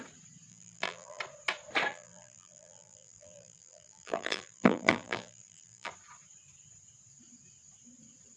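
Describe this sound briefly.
Pliers and steel wire being worked by hand: clusters of sharp metallic clicks and scrapes.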